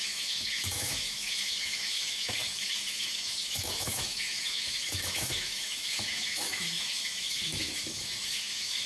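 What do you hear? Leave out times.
A cleaver chopping a large onion on a plastic cutting board.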